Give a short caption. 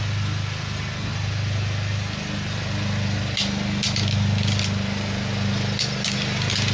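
Sharp, scattered clicks and taps of tent pole sections being handled and fitted together.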